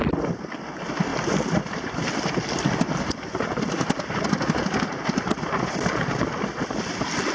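Choppy waves slapping against the hull of a Hobie sailing kayak, with spray dashing over the bow: a dense, irregular rush of splashes. The boat is pounding through a lumpy sea in about 20 knots of wind.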